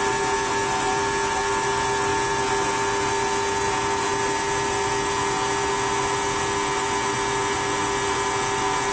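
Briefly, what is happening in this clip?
Ultrasonic cleaning bath running: a steady electrical hum with several constant tones under a high hiss, unchanging throughout.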